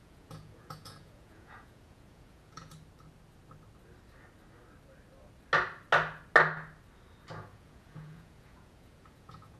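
Clicks and knocks of tools and parts being handled on a workbench, with three loud knocks in quick succession a little past halfway.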